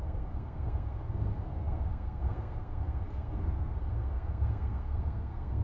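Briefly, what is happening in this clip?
Marine Liner electric train running at speed across a steel truss bridge, heard from inside the passenger car: a steady, deep rumble with no breaks.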